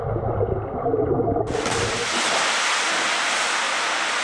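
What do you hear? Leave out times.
Muffled underwater bubbling of scuba divers' breathing.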